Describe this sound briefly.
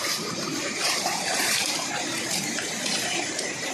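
Fast mountain river rushing over boulders and rapids, a steady noise of flowing water.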